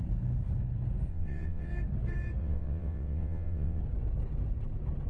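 Steady low engine and road rumble inside a moving car. Three short horn toots sound about one and a half to two and a half seconds in.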